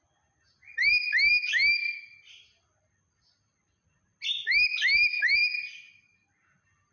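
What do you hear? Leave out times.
Crimson rosella calling.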